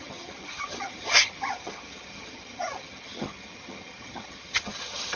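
Mame shiba puppy giving several short, high whimpers, with a couple of sharp clicks between them.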